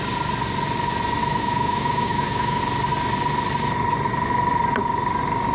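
Airbrush spraying: a steady hiss of air and paint that stops suddenly about three and a half seconds in. Underneath, a Sparmax Power X airbrush compressor runs with a steady low hum and a thin, steady high whine. One sharp click comes shortly after the spray stops.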